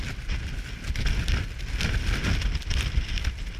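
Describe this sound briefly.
Storm wind gusting hard across the microphone, a heavy uneven rumble that swells and eases, with irregular crackling ticks over it, in a blizzard.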